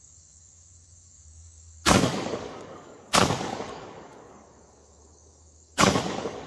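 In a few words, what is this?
shotgun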